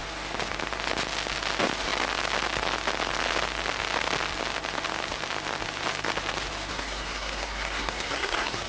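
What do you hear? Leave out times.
Steady hiss with irregular crackling, a few louder clicks and a faint low hum: the background noise on the soundtrack of a silent old home-movie film transfer.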